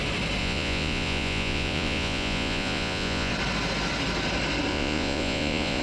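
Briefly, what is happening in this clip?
Sandblasting: a steady, loud rush of abrasive grit blasting from the nozzle against the boat's hull, stripping old paint and rust, over the steady drone of the air compressor.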